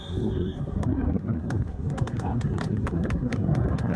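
Wind buffeting the camera microphone outdoors as a low, continuous rumble. A high, steady whistle-like tone sounds for most of the first second, and a run of sharp clicks follows through the middle.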